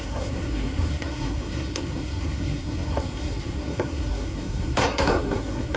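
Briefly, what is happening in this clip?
Wooden spatula scraping and knocking against a nonstick frying pan as fried mashed potatoes are turned and pressed, with scattered sharp knocks.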